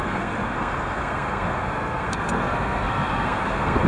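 Steady road and engine rumble of a moving car, heard from inside the cabin, with a brief bump near the end.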